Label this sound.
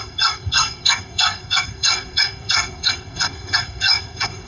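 ticking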